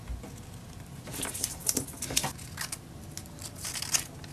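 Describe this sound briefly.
Sharpie marker drawn across a sheet of paper in short strokes, with the paper shifting on the bench.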